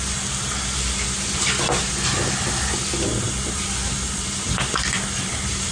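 Small sharp plastic clicks and snaps as a Kinder Joy egg's plastic shell and the yellow toy capsule inside are pried apart: one snap about one and a half seconds in, then a quick run of four clicks around five seconds, over a faint steady hiss.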